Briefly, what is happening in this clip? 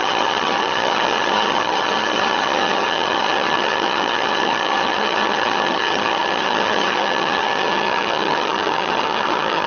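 Small electric animal-feed pellet mill running under load while pressing feed into pellets: a loud, steady machine drone with several high whining tones.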